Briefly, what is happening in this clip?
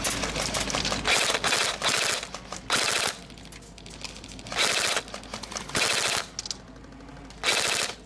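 Airsoft electric guns (AEGs) firing full-auto.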